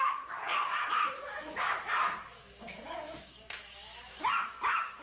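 Small dog barking in a string of short, sharp barks, then a quieter pause, and a quick run of barks again near the end.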